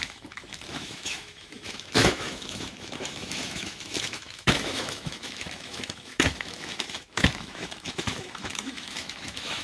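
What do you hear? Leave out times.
Rustling and crinkling of garment packaging and cloth being handled, broken by a few sharp, irregular crackles and snaps.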